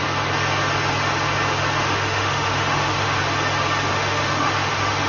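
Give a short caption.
Electric hand dryer blowing, a steady rush of air over a low motor hum.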